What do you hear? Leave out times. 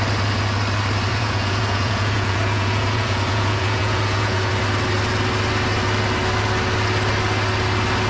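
Engines running steadily while a skid steer loads manure into a spreader.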